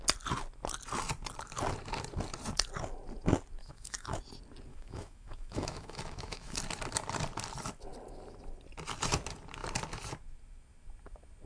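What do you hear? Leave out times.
Crunchy ring-shaped Jjanggu Churros corn snack being bitten and chewed close to a clip-on microphone.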